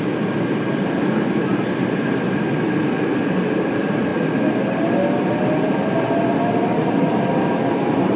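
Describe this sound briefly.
Taipei Metro Red Line train heard from inside the car as it pulls away from a station and gathers speed. A steady running rumble carries whining tones that slowly rise in pitch as the train accelerates, with a few faint clicks.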